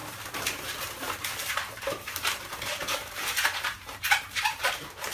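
Long black latex modelling balloon being twisted into a chain of small bubbles: repeated squeaks and rubbing of the rubber as each bubble is twisted off.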